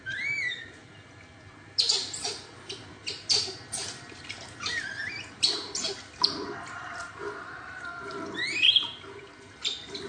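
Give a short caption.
A baby monkey gives about half a dozen short, rising, high-pitched squeaks while being bathed, among many brief splashes of water and handling knocks in a plastic tub.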